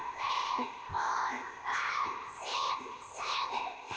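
A group of preschool children singing together loudly, close to shouting, in short repeated bursts that come in a rhythm.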